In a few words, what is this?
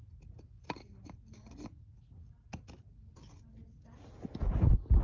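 toy train track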